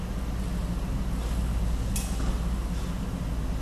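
A steady low mechanical hum, with one sharp click about two seconds in.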